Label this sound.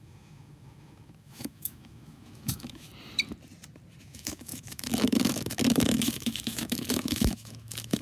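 plastic wrap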